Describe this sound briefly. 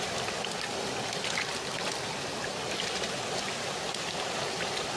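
A small mountain stream rushing steadily over a low cascade of logs and stones.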